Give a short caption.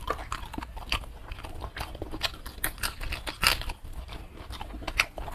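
A person chewing and crunching food with her mouth close to a lapel microphone, a steady run of irregular crisp clicks and crunches, with fingers picking through rice and sambal on the plate.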